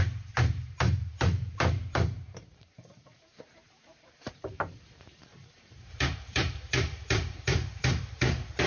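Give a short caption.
Hammer driving nails into wooden boards.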